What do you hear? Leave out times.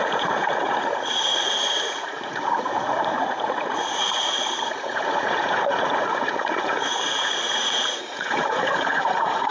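Scuba diver breathing through a regulator underwater.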